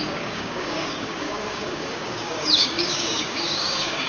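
Small birds chirping, with a flurry of quick, high chirps from about two and a half seconds in.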